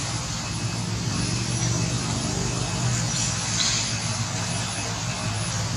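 A steady low engine drone from a distant motor.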